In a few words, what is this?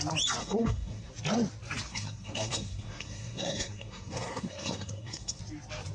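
monkey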